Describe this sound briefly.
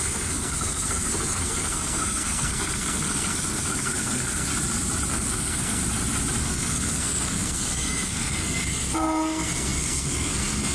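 Two diesel locomotives hauling a freight train rolling slowly past at close range, engines running with a steady heavy rumble and wheels on the rails.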